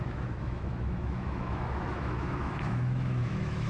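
Car engine idling steadily with a low, even hum, getting a little louder about three seconds in.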